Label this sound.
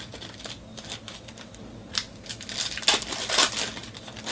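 card pack wrapper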